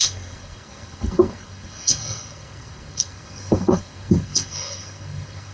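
Clear acrylic stamping block set down and pressed onto cardstock on a tabletop, again and again: a scattering of about eight soft taps and clicks at uneven intervals, some sharp, some duller.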